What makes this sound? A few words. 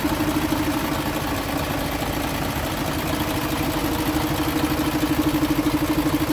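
truck engine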